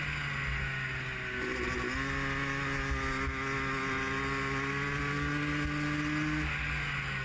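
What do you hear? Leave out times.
Air-cooled racing ATV engine running hard at high revs.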